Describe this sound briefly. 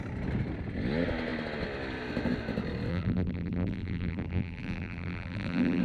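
Beta enduro motorcycle engine revving up and down again and again, its pitch rising and falling with the throttle.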